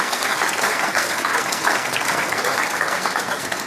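Audience applauding, a dense, steady clatter of many hands clapping that eases off at the very end.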